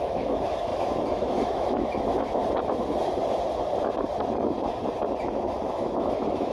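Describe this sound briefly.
Container freight train passing close by: a steady rumble of wagon wheels on the rails, with sharp clicks as the wheels run over the junction's points and rail joints.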